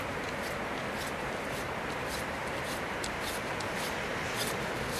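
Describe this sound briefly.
Footsteps and the rustle of a waterproof hi-vis suit growing louder as a person walks up close, over a steady background noise.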